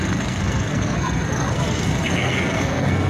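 Steady low rumble of outdoor background noise with faint, indistinct voices.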